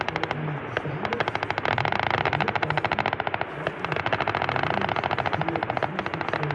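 Automatic weapons fire in long, rapid bursts, about fifteen to twenty shots a second, with a short break about three seconds in.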